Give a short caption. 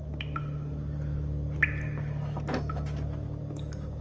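Handheld camera handling noise: sharp clicks and knocks.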